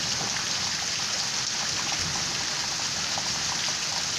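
Heavy rain falling steadily in a downpour, with scattered drops splashing close by.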